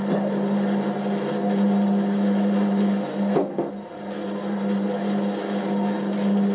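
Bandsaw running at a steady speed, a constant motor hum with overtones, with a brief knock about three and a half seconds in.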